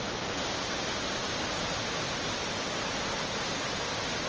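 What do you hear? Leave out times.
Waterfall.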